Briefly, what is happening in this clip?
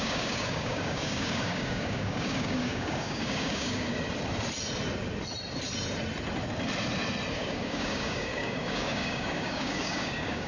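Norfolk Southern double-stack container cars rolling past at close range: a loud, steady rumble of steel wheels on rail, with a sharp clack at a rail joint now and then and a faint wheel squeal running underneath.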